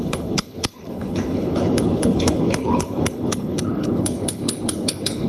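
Farrier's hammer striking horseshoe nails on a horse's hoof, with a metallic ring: a few blows about half a second to half a second in, then a quick run of about four light strikes a second that stops shortly before the end, over a steady background noise.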